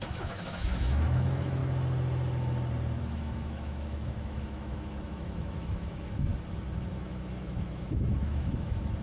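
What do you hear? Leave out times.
1995 Buick Century engine starting.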